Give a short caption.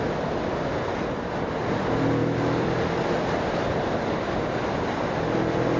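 Wind rushing over the microphone on a moving motorcycle.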